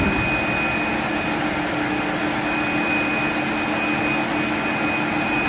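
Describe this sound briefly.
Polar PACE automated paper-cutting line running: a steady rushing machine noise with a constant high whine and a low hum.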